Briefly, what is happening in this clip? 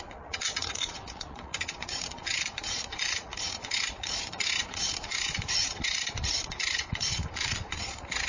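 A hand ratchet clicking as it is cranked.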